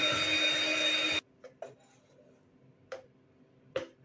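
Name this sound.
kitchen appliance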